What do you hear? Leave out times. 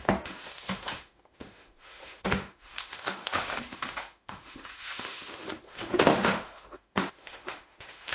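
Objects and papers being handled on a cluttered desk.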